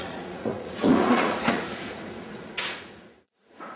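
A pencil scratches as it traces around a ceramic dinner plate laid on a wooden paddle blank, with the plate sliding and knocking on the wood. The sound stops abruptly a little after three seconds in, followed by faint room tone.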